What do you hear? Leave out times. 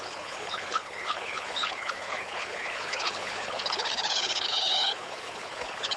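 Animal calls.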